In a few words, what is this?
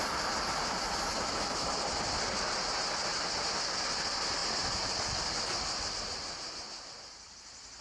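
train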